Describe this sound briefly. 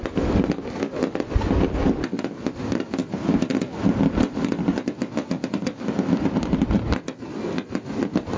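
Aerial fireworks bursting and crackling, many sharp pops in quick succession, over steady crowd noise.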